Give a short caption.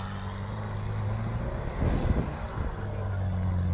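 UAZ off-roader's engine revving hard as its wheels spin through snow and slush, the pitch dropping and climbing again with the throttle.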